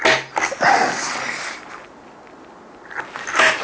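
Steel awl point scratching into timber as a centre mark is pressed in, a scratchy sound that fades over about a second and a half. A single sharp click follows near the end.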